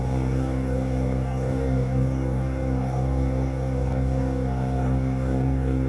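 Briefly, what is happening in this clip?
Fire tender's engine running steadily at a constant speed while driving its pump to draw out floodwater.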